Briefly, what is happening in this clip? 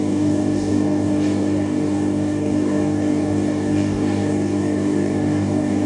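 Steady electric hum of aquarium equipment such as an air pump or filter, holding one even pitch with overtones.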